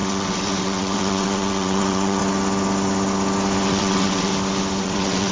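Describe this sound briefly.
Engine and propeller of the aircraft carrying the camera, running at a steady pitch in flight, heard from on board with a hiss of passing air.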